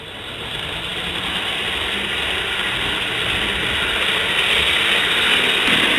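Kato N gauge model Eurostar train running along the track: a dense mechanical whirring rattle from its motor and wheels, growing louder as it passes close by.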